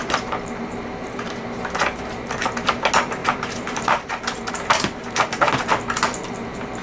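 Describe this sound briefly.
Plastic dog puzzle toy clicking and knocking irregularly as a puppy noses and paws at its pieces, working at the bone that locks the sliding segments.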